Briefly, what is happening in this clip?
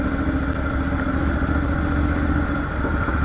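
Honda NC750X motorcycle's 745 cc parallel-twin engine running at low, steady speed, its note rising and easing slightly a few times, with a continuous low rumble from riding over cobblestones.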